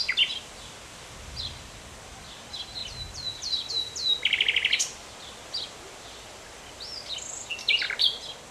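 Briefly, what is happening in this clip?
Common nightingale singing: varied phrases separated by short pauses.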